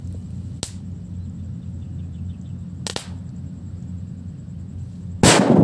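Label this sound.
firecracker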